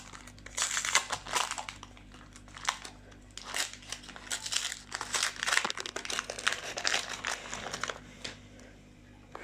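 Trading-card pack wrapper crinkling and tearing as hands pull it open, in irregular bursts that die down near the end.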